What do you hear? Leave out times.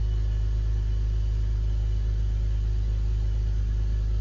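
2001 BMW 330Ci's 3.0-litre straight-six cold-starting.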